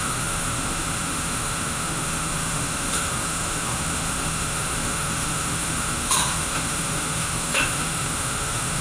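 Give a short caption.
Vegetables sizzling in a hot wok as a metal ladle stirs and scrapes them.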